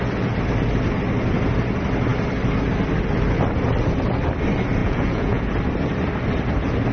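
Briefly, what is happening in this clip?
A boat engine running steadily, with wind noise on the microphone.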